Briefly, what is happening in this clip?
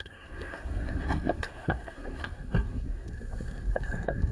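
Scattered knocks and clicks of handling and movement in a small boat while a fish is being played on a spinning reel.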